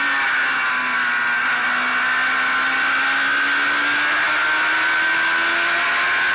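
Race car engine heard on board at racing speed over wind and road noise. Its note sags about half a second in, climbs steadily for several seconds, then dips and picks up again near the end, following the throttle through the turn and down the straight.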